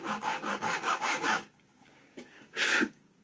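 Japanese dozuki pull saw cutting short, quick strokes into a knife-walled kerf across the end of a wooden board, about six strokes a second, establishing the cut; the sawing stops just under one and a half seconds in. A single short rasp follows about two and a half seconds in.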